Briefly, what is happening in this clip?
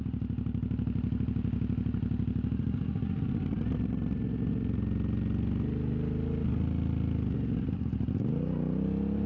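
A 2021 Aprilia Shiver 900's 900 cc V-twin running through an aftermarket RoadsItalia exhaust on the move. The engine note climbs and falls as the bike accelerates and backs off.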